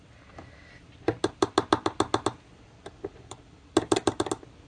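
Light, quick clicks of a paintbrush's metal ferrule tapping against the glass of an ink bottle as the brush is dipped in to load ink: a rapid run of about ten clicks, then a second short cluster near the end.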